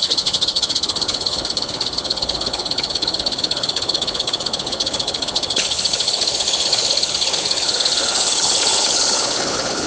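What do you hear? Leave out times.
Roundhouse live-steam garden-railway locomotive hauling model coaches: rapid chuffing exhaust with steam hiss and the rattle of small wheels on the track.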